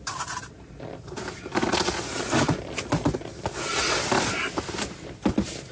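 Movement on a packed-snow floor: rustling and crunching as a person shifts and sits down. Sharp knocks come in pairs, about three seconds in and again about five and a half seconds in.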